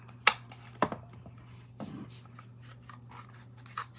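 Sharp clicks and knocks of a Happy Planner disc-bound paper punch being handled and pressed through a planner page, with a duller crunch about two seconds in.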